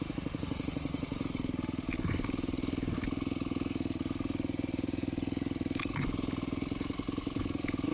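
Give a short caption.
Yamaha dirt bike engine revving up and down in repeated bursts of throttle.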